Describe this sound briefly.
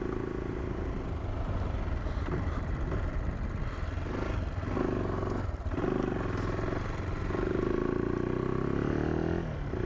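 AJP PR7 adventure motorcycle's single-cylinder engine working on a dirt road.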